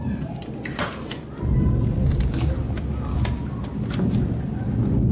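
Clear packing tape being handled to close off a cut plastic bottle: a few sharp clicks and crackles over a low rustle of handling, which starts about one and a half seconds in.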